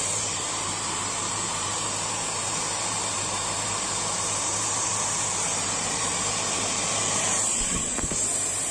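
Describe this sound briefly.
Steady machine noise: an even whirring hiss with a low electrical hum underneath, running without a break.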